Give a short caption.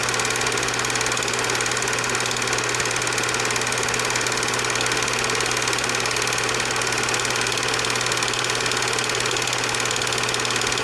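An 8mm film projector running: the steady whir of its motor and film mechanism, unchanged throughout.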